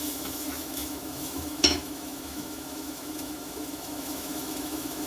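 Chopped red onions sizzling softly in olive oil and butter in a frying pan, with a wooden spoon stirring and one sharp knock against the pan about two seconds in. A steady low hum runs underneath.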